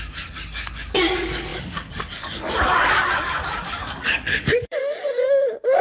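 Person snickering and laughing in quick repeated bursts, cut off sharply about four and a half seconds in.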